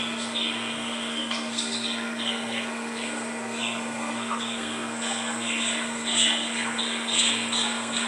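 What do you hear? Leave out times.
Budgerigars chirping and warbling in rapid runs of short chirps.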